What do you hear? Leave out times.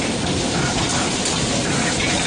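Factory machinery running: a dense clatter of rapid metallic clicks.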